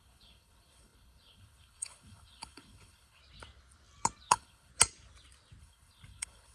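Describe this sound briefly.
Knife cutting raw goat meat on a wooden stump.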